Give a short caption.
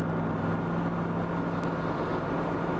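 Fire engine's diesel engine running steadily.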